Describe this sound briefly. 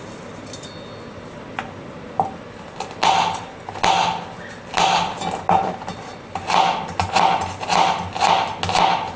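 Kitchen knife chopping garlic cloves on a plastic cutting board.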